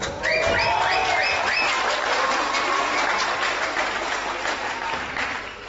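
A single thud of a body thrown onto the wooden stage floor, then audience applause that builds quickly, with some cheering in the first two seconds, and slowly dies away near the end.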